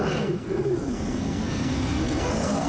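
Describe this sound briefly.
FPV freestyle quadcopter's brushless motors and propellers whining.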